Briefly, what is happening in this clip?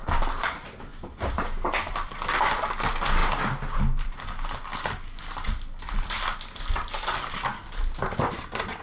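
Plastic wrappers of Upper Deck hockey card packs being torn open and crinkled, with cards shuffled and set down in a steady run of rustling. Two sharper knocks stand out.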